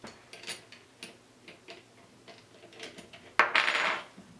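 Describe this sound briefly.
Clicks, knocks and scrapes from handling a cordless drill and a plastic-and-metal drill guide while fitting them together, with three short bursts of rustling, scraping noise.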